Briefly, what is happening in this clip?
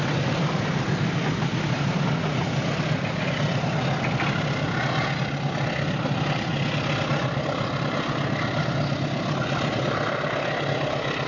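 A passenger train passing.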